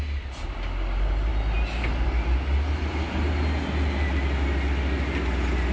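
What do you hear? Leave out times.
Heavy diesel engines of dump trucks and a wheel loader running.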